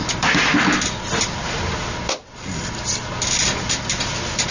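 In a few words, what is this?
hand movements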